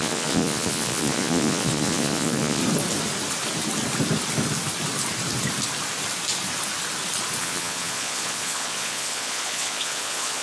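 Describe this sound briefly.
Thunderstorm: steady rain with rolling thunder.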